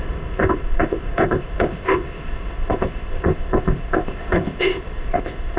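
Knife chopping on a cutting board: a run of quick, sharp chops, about three to four a second, with a short pause about two and a half seconds in.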